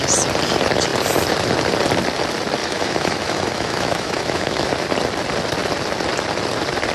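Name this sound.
rain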